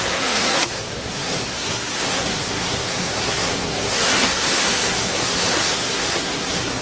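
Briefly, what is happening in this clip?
Typhoon-force wind and driving rain.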